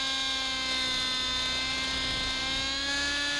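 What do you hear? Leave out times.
Thunder Tiger Raptor 50 Titan RC helicopter's two-stroke nitro engine and rotors, heard close-up from a camera mounted on the helicopter, running loud at a high steady pitch.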